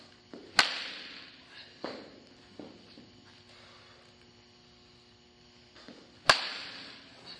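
Baseball bat striking a ball twice, about five and a half seconds apart, each a sharp crack that rings briefly in the cage. Each crack is followed a second or so later by softer knocks as the ball lands. A faint steady hum runs underneath.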